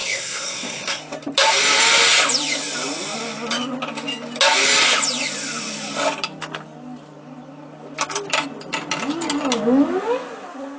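Makita compound miter saw making two short cuts through a wooden strip, about one and a half seconds in and again about four and a half seconds in, each ending with the blade spinning down in a falling whine. Later come light clicks and knocks as the cut wood is handled on the saw table.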